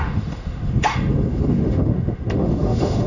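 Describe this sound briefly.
Electric drill with a twist bit boring through a thin steel bar, running with a low rumble while the bar clinks and rattles sharply against the board as the bit bites.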